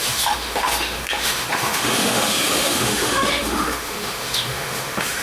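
Hookah water bubbling in a low gurgle for a few seconds as someone draws smoke through the hose, with a few small handling clicks.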